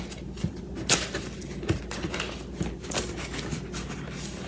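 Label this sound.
banknotes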